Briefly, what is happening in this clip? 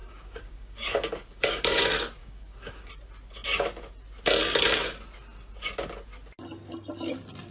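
A cat batting a metal bowl about on a wooden floor: about a dozen sharp clatters and rattles, some close together.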